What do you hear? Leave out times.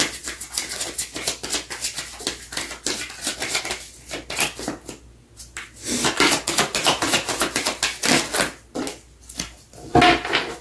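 A deck of tarot cards shuffled by hand.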